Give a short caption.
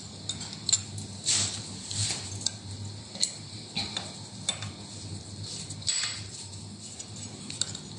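Screwdriver driving small countersunk screws into the metal back plate of a stove-top log burner fan: a rapid run of small metallic clicks and ticks, with a low steady hum underneath.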